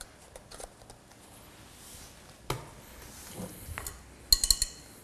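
Light scattered clicks of kitchen utensils. About four and a half seconds in comes a quick run of ringing metallic clinks as a metal utensil knocks against a saucepan.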